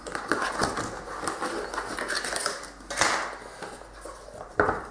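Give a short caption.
Cardboard packaging sleeve rustling and scraping as it is worked off a collapsed Sea to Summit X-Set 31 silicone and plastic cookset, with a few sharp taps and clicks of the plastic lid and card against the table.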